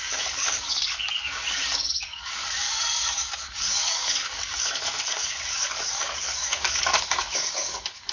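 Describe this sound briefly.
Gizmovine toy RC monster truck driving over wet mud and stones: its small electric motor and gears whir and rasp while the tyres churn through the mud, louder and softer as it drives.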